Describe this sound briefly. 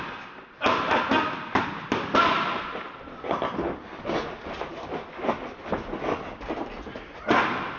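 Boxing gloves striking focus pads.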